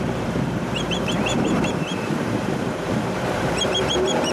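An osprey calling: a quick run of about six short, high chirps about a second in, and a few more near the end. Under it the boat's motor runs steadily, with wind on the microphone.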